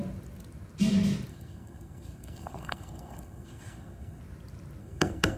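Spoon stirring a thick, saucy stew in a pan, making wet squishing sounds. There is a louder scrape about half a second in and two sharp clicks near the end.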